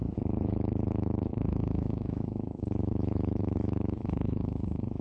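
Domestic cat purring close up: a continuous low, fast-pulsing rumble that swells and eases in turn with its breathing in and out.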